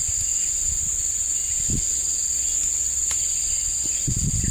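Steady high-pitched insect chorus. A low thud comes about two seconds in, and a short cluster of louder low thuds near the end.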